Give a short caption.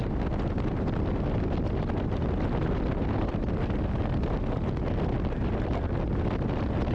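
Wind buffeting the microphone on the open front deck of a fast ferry at speed, a loud, steady low rumble, over the rush of the boat running through the water.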